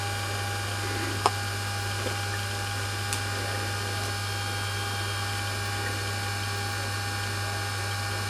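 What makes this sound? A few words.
hum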